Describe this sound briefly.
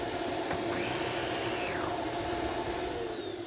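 Dyson DC17 upright vacuum cleaner running on test after a power switch replacement, its motor giving a steady whine.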